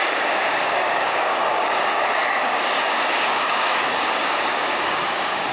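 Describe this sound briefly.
Twin-engine widebody jet airliner landing.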